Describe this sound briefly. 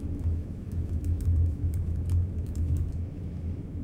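Typing on a computer keyboard: faint, irregular keystroke clicks over a steady low hum.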